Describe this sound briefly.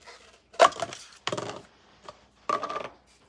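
Scissors cutting through a cardboard paper towel tube: several short, crackly snips at uneven intervals.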